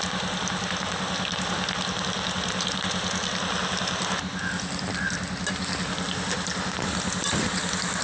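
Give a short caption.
Battered banana flower pakoda deep-frying in a wide pan of hot oil.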